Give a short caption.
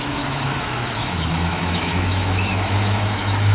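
Outdoor birdsong ambience at a stork nest.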